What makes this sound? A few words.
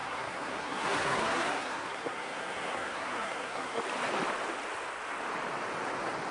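sea waves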